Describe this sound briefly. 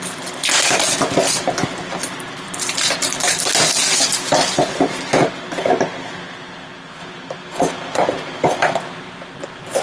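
Cardboard box of an autographed baseball being handled and cut open with a knife.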